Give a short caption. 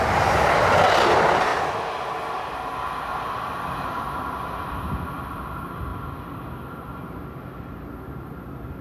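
Amtrak train hauled by an ACS-64 electric locomotive passing through a station at speed.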